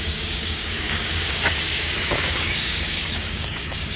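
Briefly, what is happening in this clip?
Spray foam insulation gun hissing steadily as it sprays foam, over a steady low hum.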